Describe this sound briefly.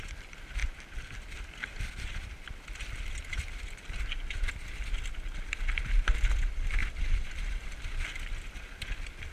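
Diamondback Recoil 29er mountain bike riding fast over a rocky dirt trail: tyres crunching on loose rock and gravel, the bike clattering and rattling over the bumps, with a low rumble on the camera microphone.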